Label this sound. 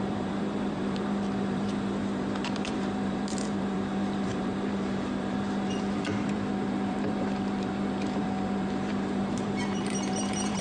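sewing machine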